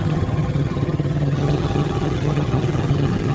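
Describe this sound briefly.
Motor scooter running steadily on the road during a ride, a continuous low rumble.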